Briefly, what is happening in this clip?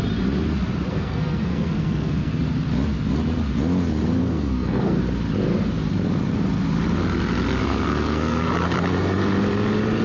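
Motorcycle engine running at speed, its pitch dipping and rising with throttle and gear changes.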